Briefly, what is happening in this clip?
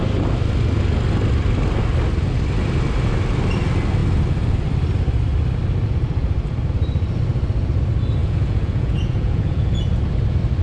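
Motorcycle riding through town traffic: its engine running under a steady rush of wind on a GoPro's microphone.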